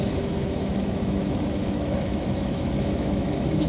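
Steady low rumble with a faint hum: the room tone of a hall picked up through the microphone.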